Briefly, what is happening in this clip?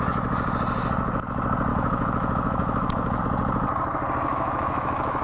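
Stationary single-cylinder diesel engine running steadily and driving a circular saw that whines as it rips a coconut-palm trunk lengthwise. The saw's whine sinks slowly in pitch as the blade is loaded through the cut.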